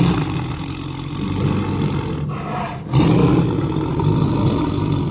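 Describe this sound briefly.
Tiger roaring.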